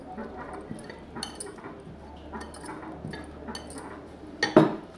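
Hands kneading oiled dough in a glass bowl: soft squishing with repeated light clinks and knocks at irregular intervals, the loudest one about half a second before the end.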